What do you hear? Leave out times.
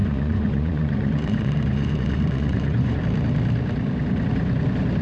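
Hunslet narrow-gauge diesel locomotive's engine running steadily as the loco travels along the line.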